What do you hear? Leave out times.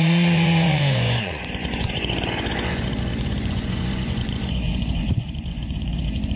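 Stihl two-stroke chainsaw cutting a dead tree trunk.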